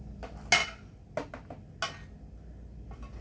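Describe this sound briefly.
Metal tongs and chopsticks clinking against a stainless steel pot and bowls while ramen noodles are served and eaten.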